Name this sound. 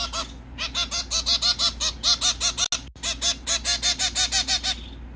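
zebra finch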